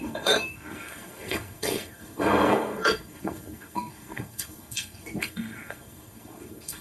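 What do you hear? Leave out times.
Metal fork and chopsticks clinking against ceramic bowls and plates while eating at a table: scattered light clinks and taps, bunched in a few places.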